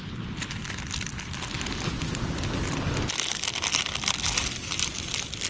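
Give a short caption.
Low rumble of wind on the microphone.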